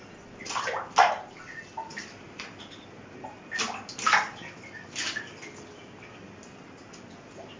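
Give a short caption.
Bathtub water splashing and dripping in short irregular bursts as a homemade bent PVC lure is drawn through it on a line.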